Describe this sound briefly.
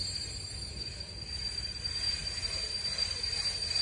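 Passenger train of coaches rolling into the station and slowing to a stop, with a steady high squeal from brakes and wheels.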